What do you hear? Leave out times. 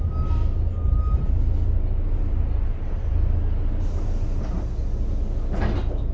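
Volvo B7TL double-decker bus heard from inside while driving: a low, steady drone from its straight-six diesel engine, with scattered rattles and knocks from the body and fittings.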